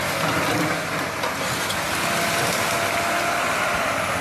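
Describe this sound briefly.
Tracked hydraulic excavator's diesel engine running under load as it pushes down a tree.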